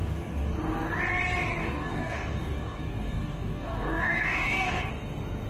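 A kitten meowing twice: a short call about half a second in, then a longer, louder one about three and a half seconds in, each rising and then falling in pitch.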